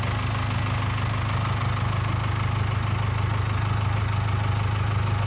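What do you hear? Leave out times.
Case 580K backhoe loader's diesel engine idling steadily, a low even hum heard close to the machine.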